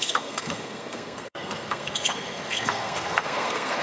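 Table tennis rally: the ball clicks off the rackets and table, with short squeaks of shoes on the court floor, over the hall's background noise.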